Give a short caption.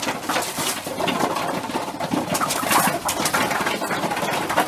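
A flock of chickens clucking and scratching about while feeding, with several short, sharper rustles standing out.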